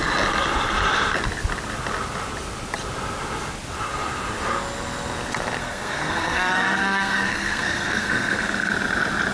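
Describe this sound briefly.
Electric motor and propeller of an RC Cessna 182 model plane whining.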